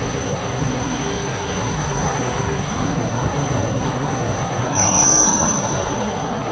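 Steady outdoor background noise like distant traffic, with a single high, thin whistled note lasting under a second about four and a half seconds in.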